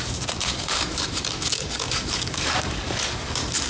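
Small scissors snipping through folded printed paper to cut out petals: a run of faint, irregular snips.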